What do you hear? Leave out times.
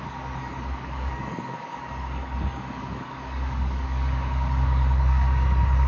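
Western Star crane truck's Cummins ISM turbo-diesel engine running, a low rumble with a thin steady whine over it. The rumble dips and swells a few times.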